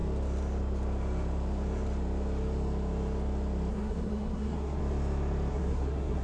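2018 Polaris RZR XP Turbo's turbocharged twin-cylinder engine running at a steady pitch as the side-by-side drives along.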